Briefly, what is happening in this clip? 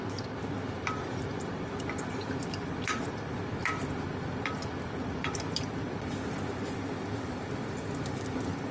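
Wet kitchen handling in a ceramic clay pot: soft tofu squishing into water and crab sticks dropped in, with scattered sharp taps of a wooden spoon and utensils against the pot.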